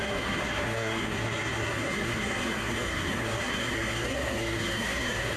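Steady hum and rushing noise of an underground subway platform, with a faint whine that comes and goes.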